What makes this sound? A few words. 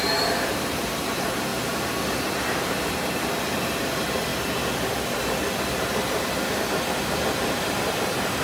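vertical lathe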